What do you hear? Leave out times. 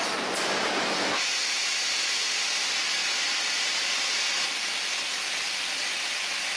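Steady hiss and running noise of a wooden-crate production line's machinery.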